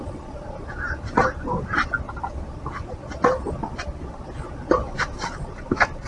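Tennis ball struck by rackets and bouncing on a hard court during a serve and rally: faint sharp pops every one to two seconds, the strongest about a second in and again about two seconds later.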